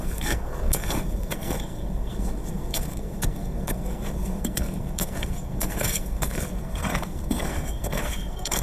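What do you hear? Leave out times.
Irregular light clicking and clinking, many small taps, over a steady low hum.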